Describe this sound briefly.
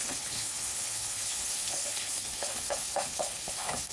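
Minced garlic sizzling in oil in a frying pan, a steady high hiss. A wooden spatula stirs it.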